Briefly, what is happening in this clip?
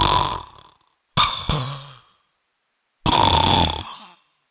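A man makes four rough, wordless throat sounds.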